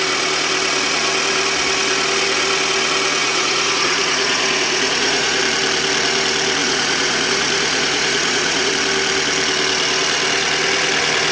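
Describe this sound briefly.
Toyota Estima's engine idling steadily, heard close up in the open engine bay.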